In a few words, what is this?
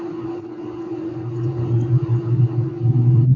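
background noise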